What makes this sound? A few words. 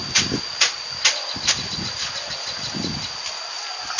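knocking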